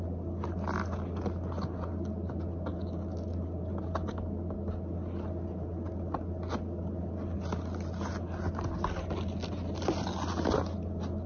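Plastic packaging being handled: scattered small clicks and rustles, then a stretch of crinkling about two-thirds of the way in, with the sharpest, loudest crackles near the end.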